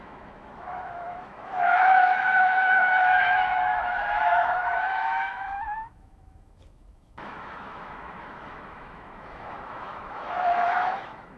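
Mitsubishi Lancer's tyres squealing on asphalt as the car is swerved hard in an ESC stability test: a long, loud, wavering squeal for about four seconds with ESC switched off. After a break in the sound, a second, much shorter squeal comes near the end with ESC switched on, over the car's running and road noise.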